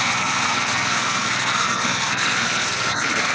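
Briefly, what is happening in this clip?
Small engine of a walk-behind rice reaper running steadily under load as it cuts standing rice.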